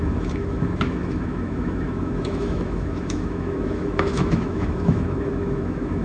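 Cooked pasta being added by hand into a pot of cheese sauce, with a few light clicks of utensils against the pot over a steady low hum.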